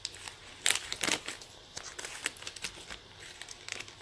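Packaging being handled: crinkling and rustling with scattered light clicks, loudest about a second in.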